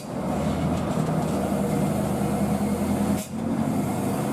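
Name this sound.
truck engine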